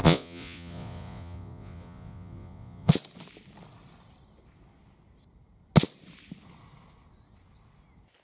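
Three shots from a moderated Benelli Lupo bolt-action rifle in 6.5 Creedmoor, evenly spaced about three seconds apart, each a sharp report with a short echo.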